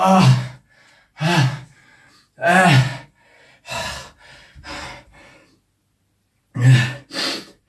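A man panting hard, with heavy voiced exhalations and sighs about every second or so, a brief pause, then more. He is catching his breath, exhausted after a high-rep set of barbell squats.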